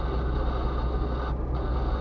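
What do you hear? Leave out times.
Steady in-cabin driving noise of a car on the move: a low drone of engine and tyres on a wet road, heard from a dashboard camera inside the car.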